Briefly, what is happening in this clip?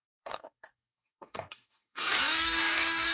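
Cordless drill boring into a wooden post in several runs.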